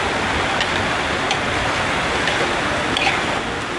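Chicken and mixed vegetables sizzling steadily in a hot wok as they are stir-fried in a little liquid, with a few light scrapes and taps of the spatula against the pan.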